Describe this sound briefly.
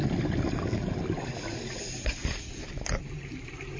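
Scuba diver breathing through a regulator underwater: a hiss on each inhale.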